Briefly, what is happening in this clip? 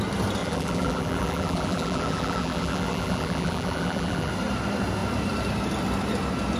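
Scale RC truck running, its electric drive whining up and down in pitch over a steady low hum.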